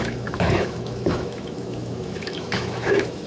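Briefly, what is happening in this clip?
Slotted spatula stirring chicken pieces through watery broth in a skillet.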